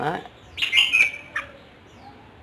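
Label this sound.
bulbul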